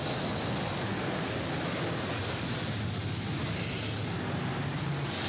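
Steady rushing background noise with no sharp impact, like wind on the microphone or hiss on an old recording; the hammer blow is not heard.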